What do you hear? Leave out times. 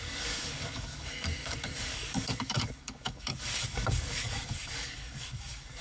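Scattered clicks and light knocks from hands and a screwdriver working the screws and plastic trim around a car's dashboard radio.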